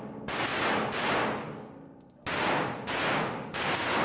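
Semi-automatic pistol firing five shots, each ringing on in the echo of a concrete-walled indoor range: two shots, a pause of over a second, then three more in quick succession.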